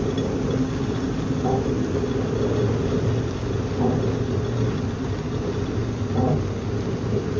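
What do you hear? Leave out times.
Steady low hum and rumble of a bulk carrier's machinery heard inside the wheelhouse in heavy weather.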